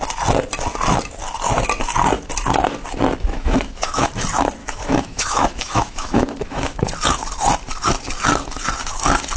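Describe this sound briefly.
Ice being bitten and chewed close to the microphone: loud, dense, unbroken crunching and crackling.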